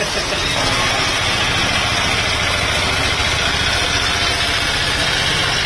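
Heavy cyclone rain hissing steadily, growing louder about a second in, over a low, fast, even rumble.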